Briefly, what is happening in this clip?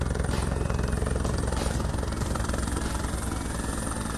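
Helicopter coming in to land, its rotor and engine running steadily as it descends.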